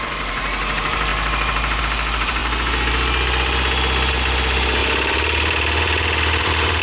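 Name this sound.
car engine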